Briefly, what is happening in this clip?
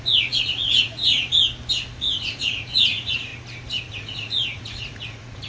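A flock of purple martins chirping and chattering without pause in flight, adults calling to newly fledged young. A faint steady low hum runs underneath.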